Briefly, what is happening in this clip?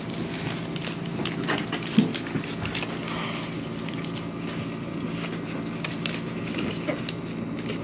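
Paper being folded and creased by hand: light rustling and crinkling clicks.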